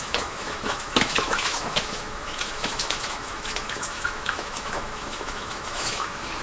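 Shiba Inu dogs making irregular light clicks and soft smacks, a scatter of short ticks a few times a second.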